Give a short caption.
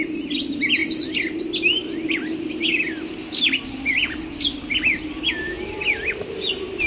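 Small birds chirping and singing, a quick run of short calls one after another, over a steady low hum.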